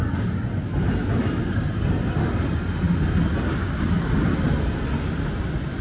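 DisneySea Electric Railway train running along the elevated steel track overhead: a low rumble that swells toward the middle and then eases off.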